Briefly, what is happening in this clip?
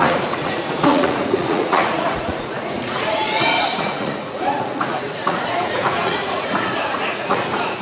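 Roller derby play in a large echoing sports hall: players' shouts and calls over a steady wash of quad-skate noise, with scattered thumps from blocking and skates striking the wooden floor.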